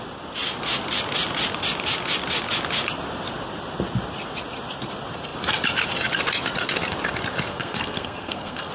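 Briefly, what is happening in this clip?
Fast fingernail tapping and scratching on a yellow rubber toy.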